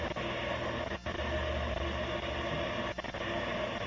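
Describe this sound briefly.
Steady static hiss from a security camera's low-quality microphone.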